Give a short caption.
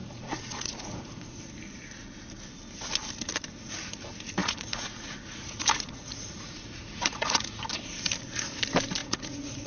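Hands crumbling a soaked lump of reused, dry-crumbly cement in a tub of water: gritty crumbling with irregular sharp crackles as pieces break off and drop into the water.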